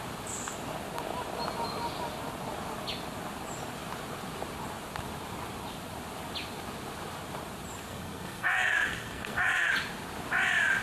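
A bird calling three times, about a second apart, each call short and harsh, over a steady faint outdoor hiss with a few small chirps.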